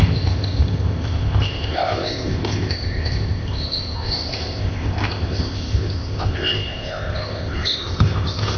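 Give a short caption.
Sports hall ambience: balls bouncing and being hit, scattered sharp knocks echoing in a large hall, over a steady low rumble.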